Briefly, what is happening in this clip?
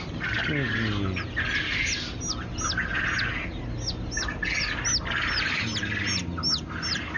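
A brood of young poultry chicks peeping.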